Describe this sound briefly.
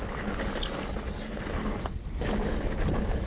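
Mountain bike ridden down a dirt singletrack: wind buffeting the camera microphone over the rumble of knobby tyres on dirt, with scattered clicks and rattles from the bike.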